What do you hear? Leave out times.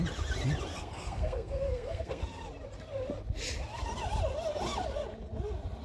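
Electric motor and gear drive of a 3D-printed RC rock crawler whining, its pitch rising and falling with the throttle as it crawls over rocks.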